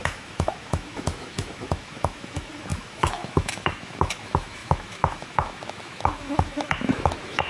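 Heavy stone pestle pounding in a stone mortar, crushing dry whole spices and dried red chillies: steady sharp knocks about three a second, growing louder about two and a half seconds in.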